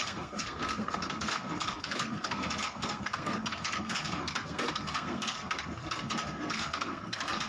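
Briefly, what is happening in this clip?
Old black diesel engine running steadily, driving a line shaft of spinning iron pulleys and flat belts for a flour mill.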